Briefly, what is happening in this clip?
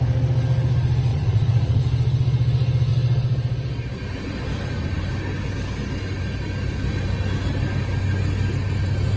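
A Metra commuter train's diesel locomotive running loud and steady with a deep drone as it pushes the train along the platform, with a few short sharp hisses of air.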